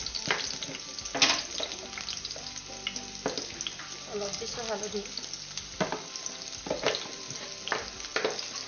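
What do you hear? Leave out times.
Sliced onions sizzling in hot oil in a frying pan, with a spatula clicking and scraping against the pan as they are stirred.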